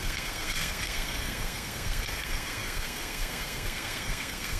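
Wind rumbling unevenly on a chest-mounted GoPro's microphone, with a few faint scattered clicks.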